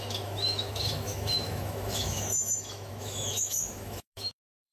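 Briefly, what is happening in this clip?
Male Gouldian finch singing.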